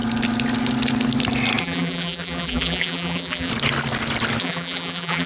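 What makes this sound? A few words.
water flow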